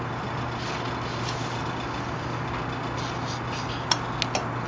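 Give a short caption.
Steady low hum and hiss of workshop background noise.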